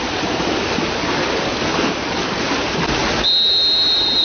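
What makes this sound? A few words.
whistle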